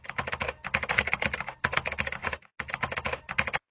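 Rapid typing on a keyboard: a fast run of keystrokes with a short break a little past halfway, stopping just before the end.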